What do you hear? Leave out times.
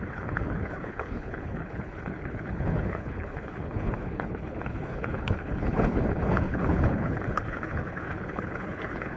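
Mountain bike riding over a gravel track: tyres crunching on loose stones and wind buffeting the microphone.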